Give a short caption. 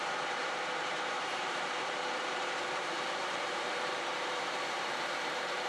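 Metal lathe running steadily while turning an Ertalon (nylon) plastic bushing, its drive giving an even mechanical hum with several fixed tones.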